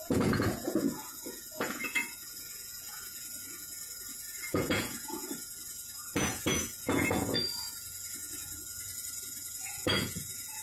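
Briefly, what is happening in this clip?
Irregular sharp metal knocks and clinks, about a dozen, of a steel bar and motorcycle crankshaft parts striking against each other, some ringing briefly.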